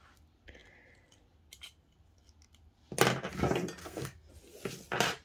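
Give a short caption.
Craft tools being handled on a paper-covered worktable: small taps and clicks.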